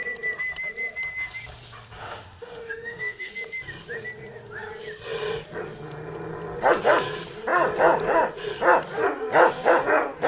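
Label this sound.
dog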